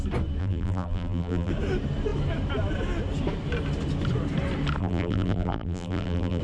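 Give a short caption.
A gondola cabin running through the lift terminal: a steady low machinery hum and rumble with small rattles and clicks throughout, and muffled voices.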